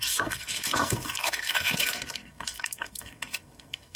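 Crinkling, rustling and scattered light clicks of hands handling the removed, adhesive-smeared MacBook Pro battery cells, busiest in the first two seconds or so.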